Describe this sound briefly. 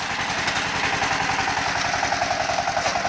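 Greaves 15 HP power tiller's single-cylinder diesel engine running steadily with a fast, even firing beat while its rotary tines work dry soil.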